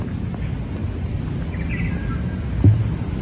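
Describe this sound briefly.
A road vehicle passing.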